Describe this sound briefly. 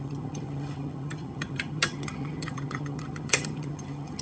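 A small screwdriver fastening tiny screws through a metal drive caddy into an SSD.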